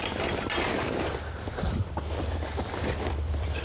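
Metal frame bars of a layout blind clinking and knocking as they are handled, with the fabric cover rustling. A few sharp clicks, one right at the start and another just before the end.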